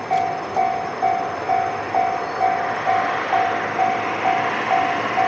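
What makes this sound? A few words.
level crossing bell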